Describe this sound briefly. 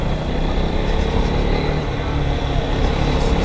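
KTM Duke 250's single-cylinder engine running under way.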